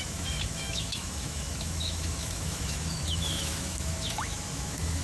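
Small scattered clicks of hands working a fish hook out of a small fish's mouth, over a steady low rumble, with a few short high chirps.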